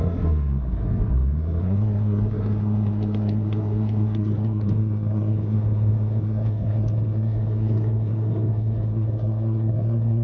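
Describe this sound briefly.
Mitsubishi Lancer Evolution IX's turbocharged 2.0-litre four-cylinder engine running at steady revs.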